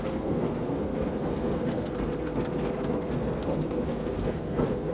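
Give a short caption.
Vintage wooden electric tram of Sóller running along its track: a steady loud rumble of wheels on rails and the rattling car body.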